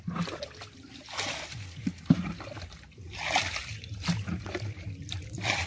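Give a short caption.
Water trickling down a shallow muddy ditch, with many irregular small splashes and sloshes as taki fish (snakeheads) thrash in the shallow water.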